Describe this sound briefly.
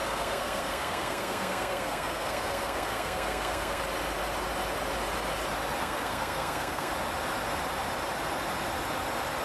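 Steady rush of airflow and engine noise inside a Boeing 747-400's flight deck in flight.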